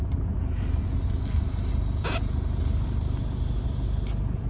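Low, steady rumble of a car idling and creeping in heavy traffic, heard from inside the cabin. A short rustle or scrape cuts in about two seconds in.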